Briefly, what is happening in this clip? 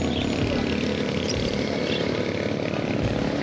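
Street market din.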